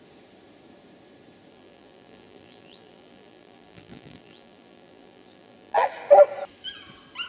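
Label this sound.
animal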